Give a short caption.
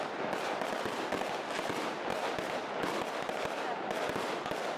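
Fireworks display: a dense, continuous barrage of aerial shell bursts and crackling.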